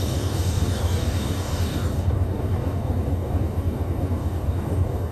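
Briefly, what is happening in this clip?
The EMD 567 diesel prime mover of an SW switcher locomotive running as it passes close by, a loud, steady, fast low throb.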